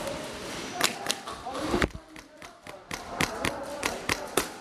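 Irregular sharp snaps and knocks, about two or three a second, from airsoft play in a plywood-walled arena. Shots, BB hits on the plywood and gear knocks cannot be told apart.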